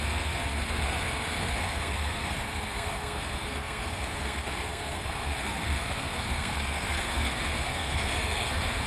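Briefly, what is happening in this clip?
Snowmobile engine running steadily at trail speed, with a dense rush of wind and track noise.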